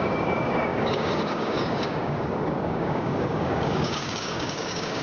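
Wooden roller coaster train running along its wooden track at speed, a loud continuous rumble and rattle, with a brief high-pitched squeal lasting about a second near the start.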